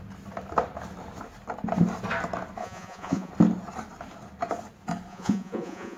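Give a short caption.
Removable grill plate being seated and locked into a sandwich maker's housing.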